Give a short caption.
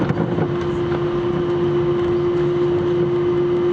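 Airbus A321 cabin noise while taxiing.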